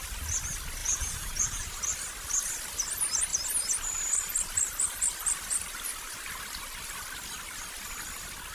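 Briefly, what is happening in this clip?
Steady rushing of a stream or brook, with high, thin bird chirps in quick series now and then and a few short downward whistles.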